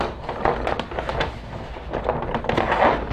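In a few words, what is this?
paper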